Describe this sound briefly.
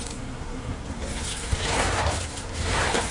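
Hands squishing and kneading raw chicken mince with chopped vegetables in a glass bowl.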